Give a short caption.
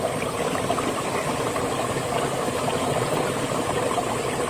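Mountain stream running steadily over rocks, an even rush of water with a steady high-pitched whine above it.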